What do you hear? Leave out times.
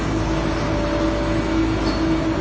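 Magnesium oxide board production line machinery running with a steady hum.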